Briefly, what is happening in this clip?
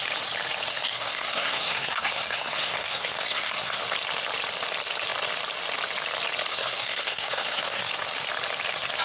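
Sabudana vadas deep-frying in hot oil: a steady sizzle with fine crackles throughout.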